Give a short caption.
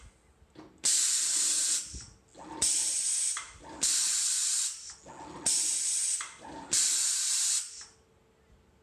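Pneumatic air ram cycling as its air solenoid valve switches on and off.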